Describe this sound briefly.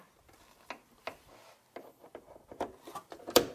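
A screwdriver scraping and clicking against the hood's strut mounting point during the fitting of a gas strut hood support, in irregular strokes.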